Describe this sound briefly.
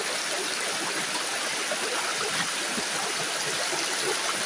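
Light waterfall running in several thin streams down rocks: a steady rush of falling water with small irregular splashes over it.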